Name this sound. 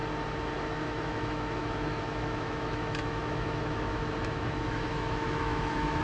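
machine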